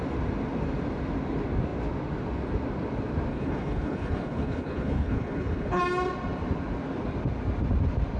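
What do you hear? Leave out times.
PKP Intercity passenger coaches rolling past with a steady rumble of wheels on rail.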